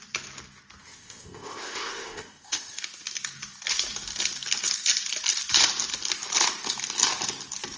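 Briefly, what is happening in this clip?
Foil wrapper of a Panini Contenders football card pack being torn open and crinkled by hand.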